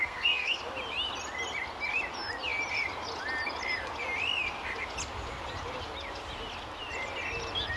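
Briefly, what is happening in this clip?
Small wild birds singing and chirping in a busy chorus, many short quick phrases overlapping, over a steady outdoor background hiss.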